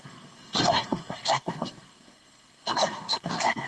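Black felt-tip permanent marker writing on paper in short, faint strokes: a few about a second in, and another run near the end.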